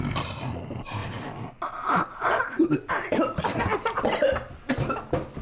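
A person coughing and making other throat noises in irregular bursts.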